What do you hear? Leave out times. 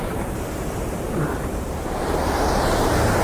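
Ocean surf washing and foaming around the feet, with wind rumbling on the microphone.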